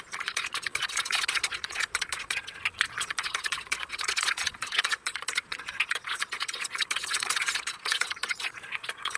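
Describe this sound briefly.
Balls rolling through a wooden kinetic marble run, its tipping track levers lifting balls step by step: a dense, continuous clatter of small wooden clicks and knocks.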